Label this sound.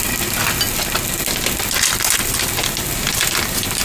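frying pan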